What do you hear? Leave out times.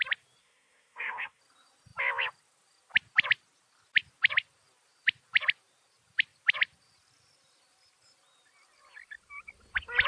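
Quail (batair) calling in short, repeated notes, the kind of call track used to lure quail for hunting. For the first stretch the notes come singly with clean pauses between them.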